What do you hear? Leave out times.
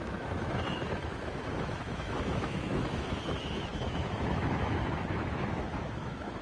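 Wind buffeting the microphone on a moving scooter, over the scooter's engine and the rumble of surrounding city traffic.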